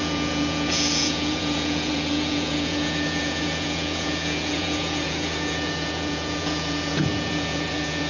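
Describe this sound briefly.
CNC nesting router running its automatic labeling cycle: a steady machine hum with a high motor whine as the gantry moves.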